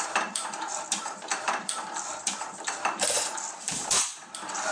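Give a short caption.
1903 5 HP Fairbanks Morse Type N hit-and-miss gasoline engine running.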